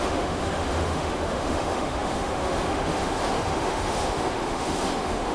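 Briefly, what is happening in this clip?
Moscow Metro train running between stations, heard from inside the carriage: a steady, loud rumble of wheels on rails with a low hum underneath and scattered clicks and rattles throughout.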